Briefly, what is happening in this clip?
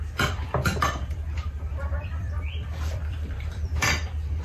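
Tableware clinking as food is served: a serving spoon and plates knocking against dishes.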